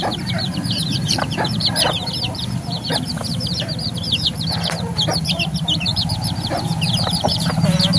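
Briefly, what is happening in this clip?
A flock of desi chicks peeping continuously, many short high cheeps overlapping, with a lower clucking now and then and scattered sharp taps.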